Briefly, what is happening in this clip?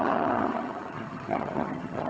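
Padel rally: a dozen or so sharp hits of the ball off rackets, glass walls and court, each with a short echo in a large hall.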